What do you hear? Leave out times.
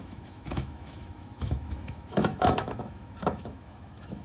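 Hands handling a kayak's plastic deck hatch and the fabric dry-storage bag inside it.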